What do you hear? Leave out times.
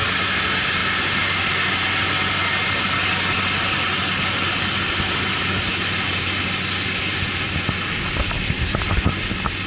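Kubota ANR460 crawler combine running while harvesting lodged rice: steady engine and threshing-machinery noise, loud up close.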